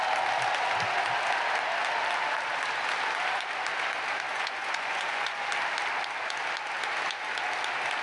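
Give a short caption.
A large audience applauding, a dense spatter of many hands clapping.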